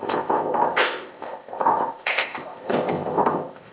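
Hands mixing oiled chickpeas on a baking sheet lined with a silicone mat: uneven rustling and rolling of the chickpeas, with a few sharp clicks.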